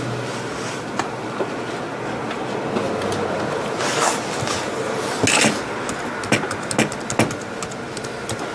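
Typing on a computer keyboard: faint key clicks scattered through the second half, with four louder sharp clicks, the first a double, about halfway through.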